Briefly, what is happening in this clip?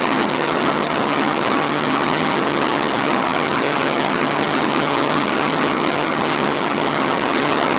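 Rushing stream water: a steady, unbroken rush of flowing water.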